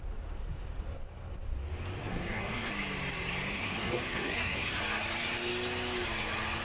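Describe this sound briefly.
Chevrolet Impala's engine revving with its front wheels spinning on snow.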